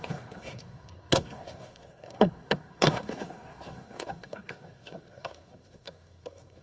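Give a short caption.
Plastic center-console trim panels of a 2017 Corvette being pried and worked loose.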